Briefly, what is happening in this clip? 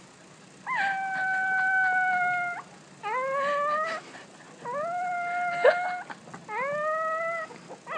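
Puppies howling: one puppy gives about four short, wavering howls.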